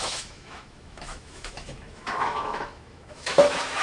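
A metal baking sheet is slid off the counter, the RV oven door is opened, and the sheet goes in onto the oven rack. There is a scraping rustle at the start and a sharp metal clank about three and a half seconds in.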